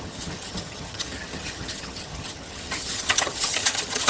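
Paper rustling and crackling as a page of a spiral-bound junk journal is turned by hand, building over the last two seconds to its loudest just before the end.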